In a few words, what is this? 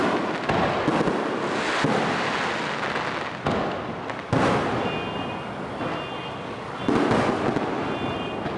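fireworks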